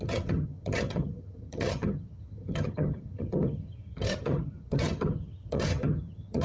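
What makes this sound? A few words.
ratchet wrench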